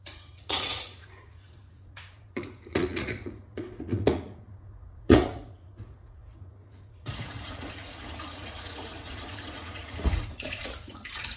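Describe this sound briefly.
Metal clicks, knocks and scrapes as a stainless steel sink strainer is seated in the drain and worked into place with a hand tool.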